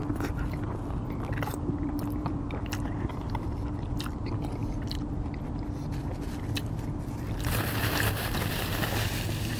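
Close-miked chewing of a mouthful of poutine (fries, cheese curds and gravy), with small wet mouth clicks. About seven and a half seconds in, a louder rustle of a paper napkin as the hands are wiped.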